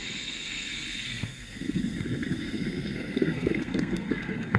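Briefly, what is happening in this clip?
Scuba diver breathing through a regulator underwater: a short hiss on each inhale.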